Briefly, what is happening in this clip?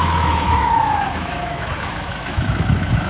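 Kubota L50 turbo diesel tractor engine running under load.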